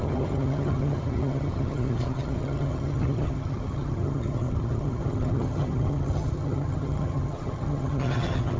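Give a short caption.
AN-8800 diesel railcar running along the track, heard from inside the car: a steady low rumble of engine and wheels on rail, with a few sharp clicks scattered through.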